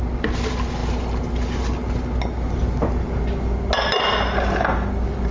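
Fresh cilantro tipped from a bowl into a plastic food processor bowl: light rustling and a few soft knocks, then a clink with a short ring about three and a half seconds in. A steady low hum runs underneath.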